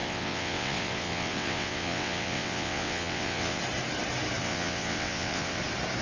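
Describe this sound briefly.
Waterfall pouring into a deep rock plunge pool.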